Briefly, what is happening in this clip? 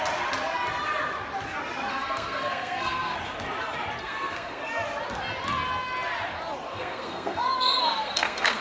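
Basketball being dribbled and bouncing on a hardwood gym floor under steady crowd chatter in a school gymnasium.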